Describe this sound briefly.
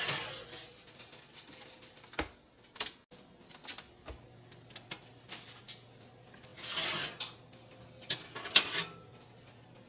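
Kitchen handling sounds.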